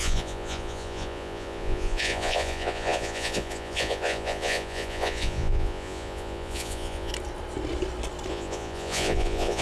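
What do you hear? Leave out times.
Close-miked crunching of chunks of freezer frost: irregular crisp cracks and crunches that come in clusters with quieter pauses between.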